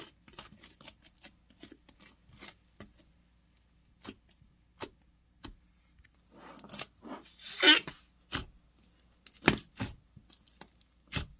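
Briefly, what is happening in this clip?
Thick white crunchy slime full of bead add-ins (Compound King Whipped Bingzu Cuties) being pressed and poked by fingers: scattered crackles and pops.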